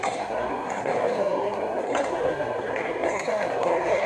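Badminton rally: rackets striking the shuttlecock, about five sharp cracks roughly a second apart, over steady background noise and voices.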